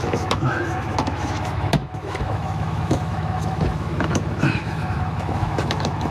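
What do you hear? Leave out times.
Truck engine idling steadily, with a few clicks and knocks from handling around the fifth-wheel hitch.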